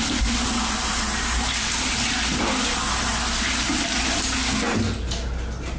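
Cold water running from a sink tap as the face is rinsed after a shave, with a steady hiss of water; the running water stops about four and a half seconds in.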